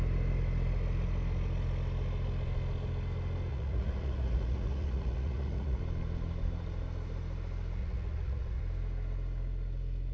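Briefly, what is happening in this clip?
The Travco motorhome's swapped-in 5.9 Cummins inline-six diesel pulls away.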